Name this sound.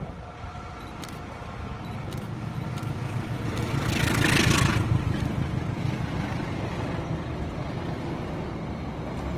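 train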